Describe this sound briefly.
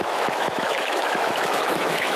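Fast river water rushing steadily over a rocky riffle.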